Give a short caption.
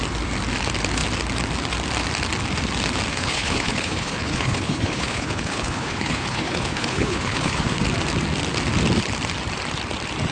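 Steady rain falling on an umbrella and the wet street, heard as a dense patter of fine drops over a low, steady rumble.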